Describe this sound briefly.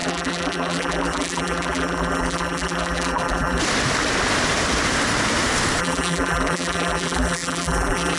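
River rapids rushing: a steady, loud wash of whitewater close to the microphone, with a few low thumps.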